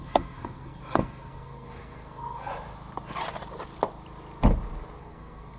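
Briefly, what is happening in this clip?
Garage door being worked open by hand at its latch: a string of sharp clicks and knocks.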